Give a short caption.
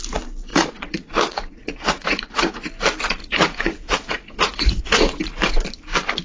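Close-miked chewing and crunching of spicy braised seafood with bean sprouts and rice.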